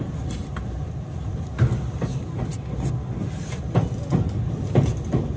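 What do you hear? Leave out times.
Cabin sound of a JR West 227 series electric train running on the rails: a steady low rumble with irregular sharp wheel knocks.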